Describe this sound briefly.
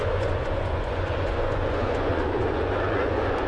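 Boeing 737-800 jet engines running on the runway: a steady rumble with a rushing noise.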